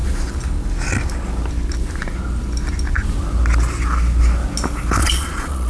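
Leather being hand-stitched with the two-needle method: thread drawn through punched holes and the leather flexing, giving small irregular scratchy, crunchy sounds, with a sharper scrape about five seconds in. A low steady hum lies underneath.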